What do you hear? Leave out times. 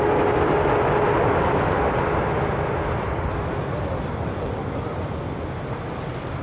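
Boeing 777 freighter's twin GE90 turbofans passing on landing approach.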